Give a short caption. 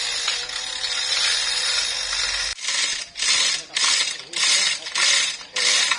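Manual chain hoist being hauled to lift a heavy log: the chain rattles through the block and its ratchet clicks. First it comes as a continuous rasp.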